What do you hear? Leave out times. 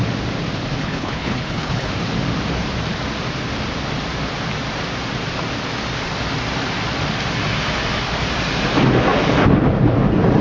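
Heavy rain falling steadily during a thunderstorm.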